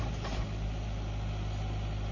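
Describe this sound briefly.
JCB backhoe loader's diesel engine running steadily while its backhoe bucket breaks into a brick and concrete building, with about ten scattered knocks and crashes of brick and concrete.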